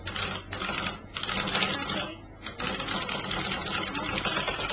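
Racing Christmas-pudding toy's clockwork mechanism running with a fast, dense clicking rattle, breaking off for about half a second a little past two seconds in, then running on steadily.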